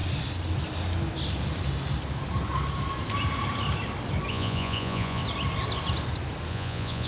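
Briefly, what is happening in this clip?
Outdoor ambience with birds calling.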